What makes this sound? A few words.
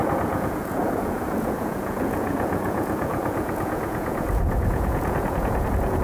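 tractor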